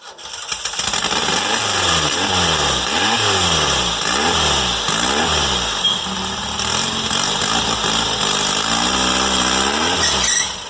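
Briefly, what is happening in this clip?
Volkswagen-powered rail buggy's engine revving up and down over and over as it works its way up a steep, rutted hill climb.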